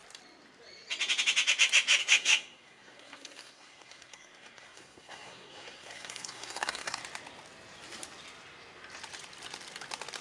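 Common mynas bathing in a shallow bowl of water, beating their wings to splash in quick fluttering bouts. A loud bout of about a second and a half comes near the start, then two softer ones later.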